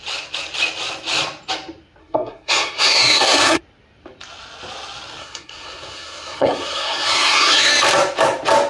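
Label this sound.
power driver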